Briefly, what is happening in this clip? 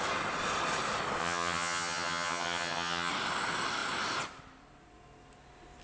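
Hand-held propane torch burning with a steady hiss while it heats a steel drill chuck.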